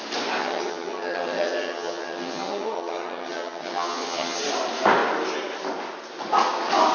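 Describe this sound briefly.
Voices talking and calling out in a large echoing gym hall, with the sharp thuds of boxing gloves and feet on the ring canvas during sparring, several of them standing out over the voices.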